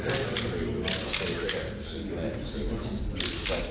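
Press photographers' camera shutters clicking several times, two in quick succession near the end, over a low murmur of voices in the room.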